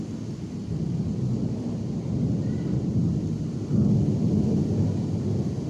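Rainstorm: rain falling with a deep rumble underneath that swells about four seconds in.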